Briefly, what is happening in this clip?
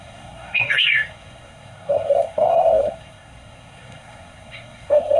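Spotted dove cooing.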